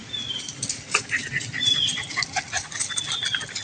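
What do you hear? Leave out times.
Footsteps in dry leaf litter.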